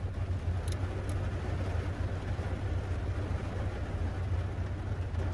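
A Tofaş car's engine running steadily, a low drone heard from inside the cabin, over an even hiss. Two faint clicks about a second in.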